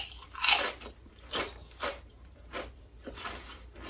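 A person chewing crunchy food close to the microphone: a string of irregular crunches, roughly one every half second to a second.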